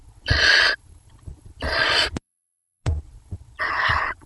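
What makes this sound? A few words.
barn owl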